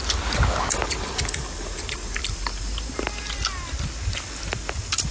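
Close-up chewing and biting of crispy deep-fried chicken wings, with irregular sharp crackles from the fried coating.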